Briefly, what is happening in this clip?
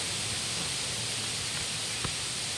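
Steady rush of a river's running water, with a few faint, scattered ticks.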